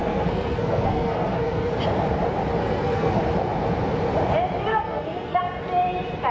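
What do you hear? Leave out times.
Steady rumble of passing traffic with a constant hum.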